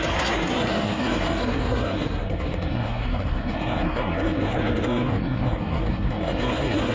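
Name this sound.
jet aircraft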